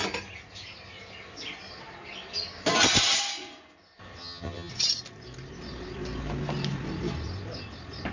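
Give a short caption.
Metal tools and a steel plate being handled: scattered clicks, knocks and scrapes, with a few louder clattering bursts, over a low steady hum.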